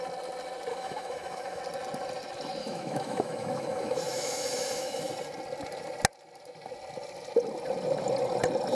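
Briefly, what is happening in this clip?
Scuba diver breathing through a regulator underwater.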